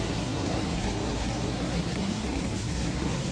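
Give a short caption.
A 9 hp racing go-kart's petrol engine running hard under load.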